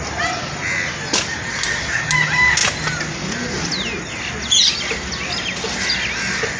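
Alexandrine parakeets making soft chattering calls: a few sharp clicks, then short squawks that sweep in pitch, the loudest about halfway through.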